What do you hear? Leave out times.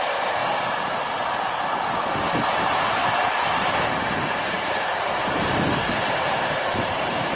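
Wagons of a long electric-hauled intermodal freight train rolling past at speed: a steady rush of wheels on rail with a faint whine.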